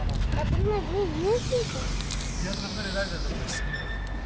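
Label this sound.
spray can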